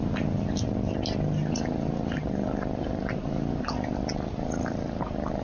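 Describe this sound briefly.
Cat purring steadily, with small faint clicks of a Maine Coon's tongue as it licks and grooms a Cornish Rex kitten's head.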